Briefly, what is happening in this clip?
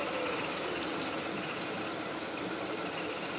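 Vertical milling machine running.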